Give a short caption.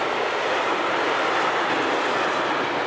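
Freight train of low-sided open wagons loaded with gravel rolling past.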